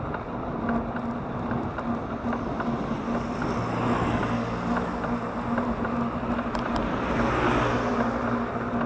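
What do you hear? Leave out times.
Road traffic: motor vehicles passing one after another, with about four swells in level, over steady road noise and a low steady hum.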